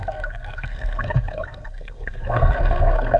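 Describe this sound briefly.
Water rushing and gurgling around an underwater camera housing mounted under a moving kayak, muffled and surging unevenly.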